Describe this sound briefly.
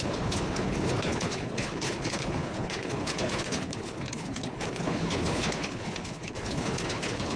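Hail and rain drumming on a minibus's roof and windscreen, heard from inside the vehicle as a dense, continuous rattle of small impacts.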